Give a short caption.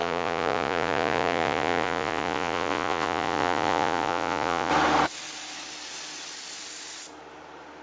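Gravity-feed paint spray gun hissing as compressed air atomizes paint, in several stretches that start and stop abruptly. Between them the sharp hiss drops out and a lower rushing noise takes over, growing steadily louder, with a faint steady hum underneath.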